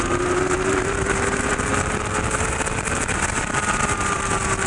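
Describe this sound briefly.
Onboard sound of a Honda CBR600F sport bike's inline-four engine at speed, its note rising and falling as it accelerates out of and brakes into corners, under steady loud wind rush on the camera microphone.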